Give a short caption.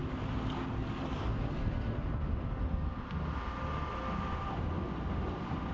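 Wind buffeting the microphone over the rush of water along the hull of a sailboat under way.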